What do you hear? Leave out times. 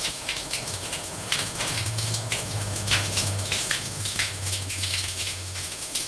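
Gravity-fed rainwater running from a wall tap and splashing.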